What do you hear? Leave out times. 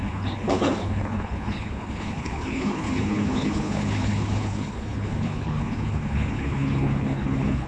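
Motor vehicle engine running with a low rumble whose pitch rises and falls.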